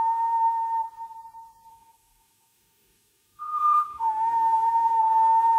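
A woman whistling long, steady held notes. One note fades out about a second in. After a short silence, a brief higher note comes, then a click, then another long lower note that holds.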